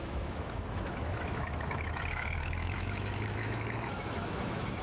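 Car engine running at low speed, a steady low rumble.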